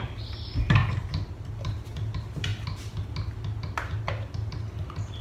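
A plastic blender jar knocked twice as its lid comes off, once at the start and once about half a second in, then a spoon clicking lightly against the jar's plastic walls a few times as dressing is scooped out for a taste.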